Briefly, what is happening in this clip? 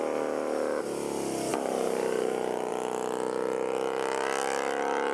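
Racing motorcycle engines revving hard and passing at speed, their pitch climbing and falling as the bikes go through the gears and sweep by. The engine sound changes abruptly a few times.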